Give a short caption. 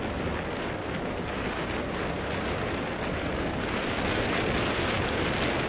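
Mountain bike descending fast on a gravel forest track: tyres rumbling over the loose stones, with steady wind noise rushing over the body-mounted camera's microphone.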